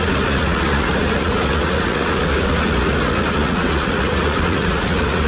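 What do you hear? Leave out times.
Steady rushing of a tall waterfall dropping off a cliff into a pool, an even wash of water noise.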